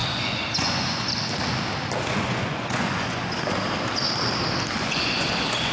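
Basketball play on an indoor court: short high sneaker squeaks on the floor again and again, with scattered sharp thuds of the ball bouncing and feet landing, over steady noise.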